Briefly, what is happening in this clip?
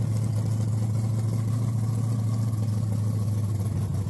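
Race car engine idling loudly and steadily.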